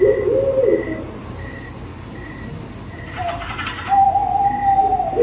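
Night-time nature ambience: low hooting calls near the start and again near the end, over high, steady insect chirping.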